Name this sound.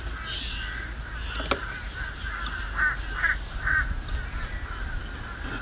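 crow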